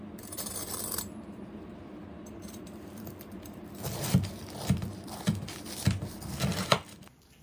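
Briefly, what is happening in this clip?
Hot oil sizzling around a breaded block in a frying pan.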